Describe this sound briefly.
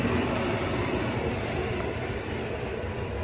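Old PKP class EN57 electric multiple unit pulling into a station platform: wheels rumbling on the rails with a motor hum.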